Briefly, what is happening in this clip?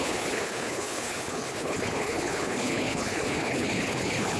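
Small waves breaking and washing up a sandy shore: a steady rush of surf that swells and eases as each wave comes in.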